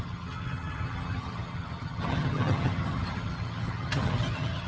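Diesel forklift engine running steadily under load as it shoves a car, with a short noisy burst about two seconds in and a sharp knock about four seconds in.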